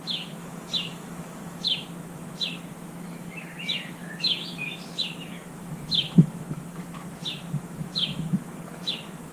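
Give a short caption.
A small songbird calls repeatedly in the background.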